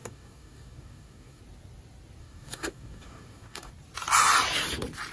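Paper pages of a book rustling as they are handled: a few faint ticks, then one louder swish of a page being lifted and turned near the end.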